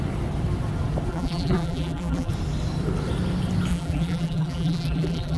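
Small songbirds chirping faintly and intermittently in short high calls, with one sharp click a little under one and a half seconds in.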